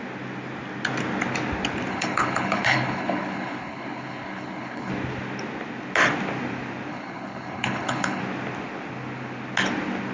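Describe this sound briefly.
Typing on a computer keyboard.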